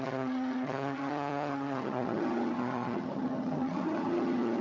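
Ford Cosworth GBA turbo V6 Formula 1 engine running at low revs, its pitch dipping and rising slowly as the throttle is moved.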